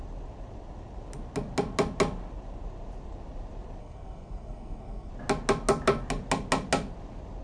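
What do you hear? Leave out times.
A hammer driving nails into a tree trunk in three bursts of quick blows.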